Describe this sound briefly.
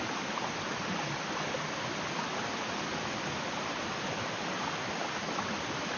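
Steady rush of a stream flowing over rocks.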